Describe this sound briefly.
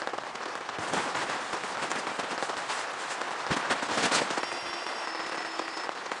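Rain pattering on a tent and the tarp stretched over it, a steady hiss full of sharp, irregular drop taps.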